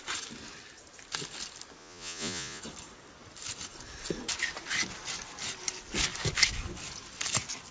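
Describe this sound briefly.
A knife cutting a large raw fish on a wooden board: slicing along the rib bones.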